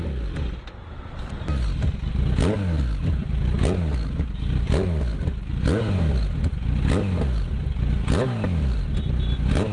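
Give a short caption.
Kawasaki Z900 inline-four with a full SC Project exhaust.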